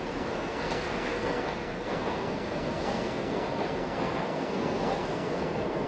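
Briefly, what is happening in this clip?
New York City subway train of stainless-steel cars running past the station platform, its steel wheels on the rails making a steady, loud noise.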